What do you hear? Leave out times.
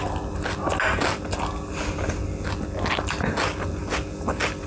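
Close-miked eating.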